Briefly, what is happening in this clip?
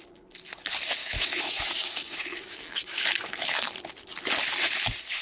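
Foil trading-card pack wrappers being torn open and crumpled by hand: crinkling and crackling foil that comes in bursts, with brief lulls between packs.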